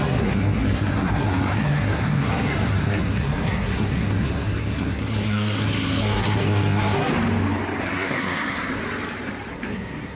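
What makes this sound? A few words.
traffic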